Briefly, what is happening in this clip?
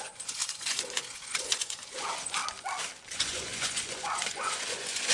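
Dry corn stalks and straw rustling and crackling as they are pulled and gathered from a stack, in a dense run of sharp snaps. A few short animal cries sound behind it.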